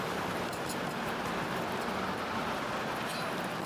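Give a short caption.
Metal spatula tapping and clinking against a flat steel roti griddle in irregular clusters of sharp knocks, over steady street traffic.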